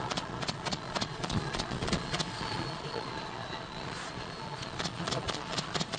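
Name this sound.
spray gun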